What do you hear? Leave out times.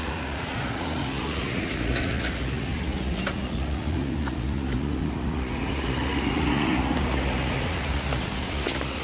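Engine and road noise from a moving vehicle in city traffic.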